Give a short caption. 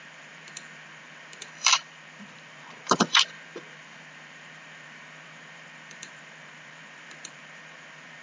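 Computer mouse clicks.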